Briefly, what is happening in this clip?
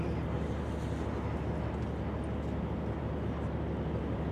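Steady low drone of heavy machinery at a bridge demolition site, an engine running at a constant speed with an even hum that does not change.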